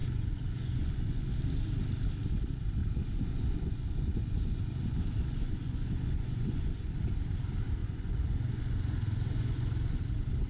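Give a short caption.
Yamaha Y15ZR's 150 cc single-cylinder four-stroke engine running steadily as the motorcycle rides along at low street speed, with a loud, fluttering rumble of wind on the chest-mounted microphone.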